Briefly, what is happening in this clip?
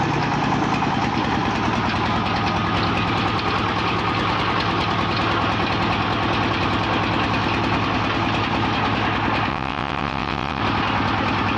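Engine powering a water-well wash-boring rig and its mud pump, running steadily with a fast, even beat while the pump circulates water through the borehole.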